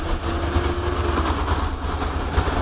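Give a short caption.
MBTA MP36PH-3C diesel-electric locomotive passing, its EMD 16-cylinder two-stroke engine giving a deep steady rumble under the noise of the moving train.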